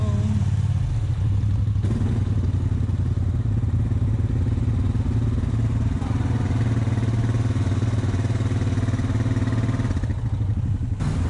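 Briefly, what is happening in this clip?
Honda 520 ATV's single-cylinder engine running steadily as the four-wheeler rolls down a bank and wades into a creek.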